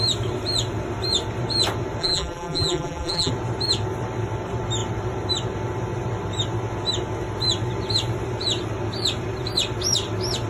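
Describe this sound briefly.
Two-week-old chicks peeping.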